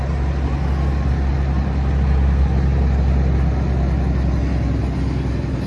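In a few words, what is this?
engine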